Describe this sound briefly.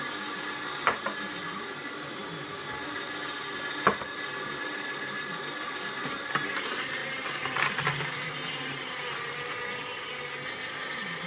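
Two slow masticating juicers, a Sharp EJ-CP10B and a Hurom HU-300W, running together as a steady motor hum, with a few sharp cracks as carrot pieces are crushed by the augers.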